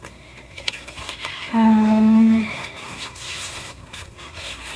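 Sketchbook pages being handled and turned, soft paper rustling and light clicks, while searching for a drawing. About one and a half seconds in, a short steady hummed note from a voice, the loudest sound.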